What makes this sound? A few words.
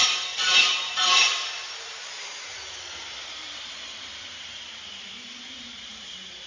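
rasping strokes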